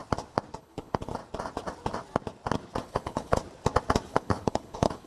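Fireworks firing in rapid succession: a fast, irregular string of sharp bangs and pops, several a second, as shells and comets launch one after another.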